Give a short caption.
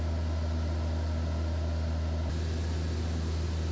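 Cockpit drone of a Van's RV-7 light aircraft's piston engine and propeller running steadily in a climb.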